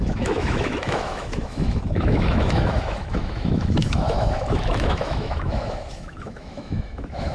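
Kayak paddle strokes splashing in choppy water, the loudness surging with each stroke, while gusty wind buffets the microphone with a low rumble.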